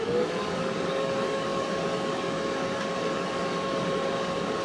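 Festool shop vacuum switching on suddenly and running steadily, together with a Carbide 3D 1.2 kW air-cooled VFD spindle. A hum rises in pitch over the first half second and then holds. The vacuum is started automatically by an iVac switch that senses current on the spindle's cable.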